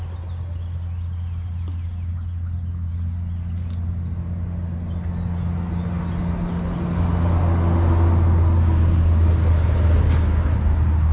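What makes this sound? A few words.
engine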